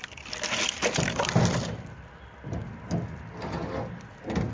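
Lump charcoal in a steel firebox drawer being stirred and prodded with a wooden stick: irregular scraping and clattering, busiest in the first two seconds, then a few separate knocks.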